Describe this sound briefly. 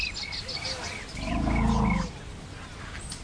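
Wild birds calling, many short chirps and whistles scattered throughout, over a faint low hum.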